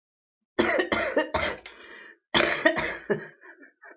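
A woman coughing hard after exhaling a sub-ohm vape hit: three quick coughs about a second in, then a second bout of coughs that trails off. The sub-ohm vapour sets off coughing like this every time she uses it.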